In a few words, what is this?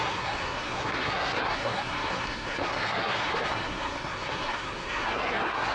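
waves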